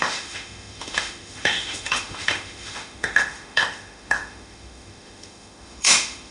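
A plastic bowl and a spatula knocking and scraping against a nonstick kadai as grated coconut is tipped in and pushed about: a string of sharp taps for the first four seconds or so, then one louder knock about six seconds in.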